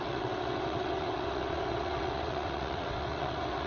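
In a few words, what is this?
drone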